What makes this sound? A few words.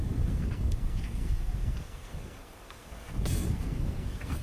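wind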